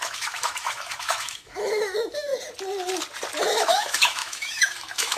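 Soapy bathwater in a kitchen sink splashing and slapping as a toddler's hands move through it, in repeated small splashes. From about one and a half seconds in, a high voice babbles and squeals over the splashing.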